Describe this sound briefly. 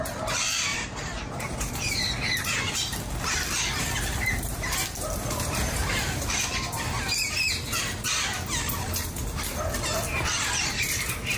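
A flock of green parakeets calling over one another, many short squawks overlapping without a break while they feed.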